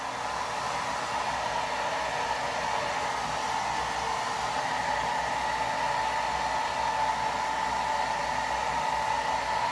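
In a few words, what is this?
hair dryer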